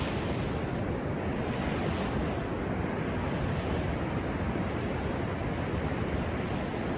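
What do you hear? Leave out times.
Ocean surf.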